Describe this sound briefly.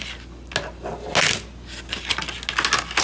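Scattered small clicks and taps of tweezers and phone parts on a wooden table, with a few sharper knocks.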